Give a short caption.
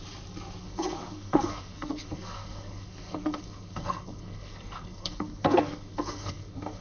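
Wooden spatula stirring and scraping chicken masala around a nonstick frying pan in irregular strokes, over a low sizzle from the pan.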